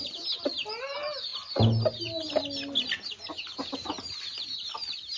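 Chickens calling: a dense, continuous chatter of short, high, falling cheeps, with clucks and a louder lower call about one and a half seconds in.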